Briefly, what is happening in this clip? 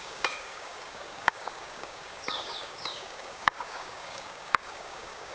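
Chicken cooking in a wok over a wood fire: a steady hiss of simmering and sizzling.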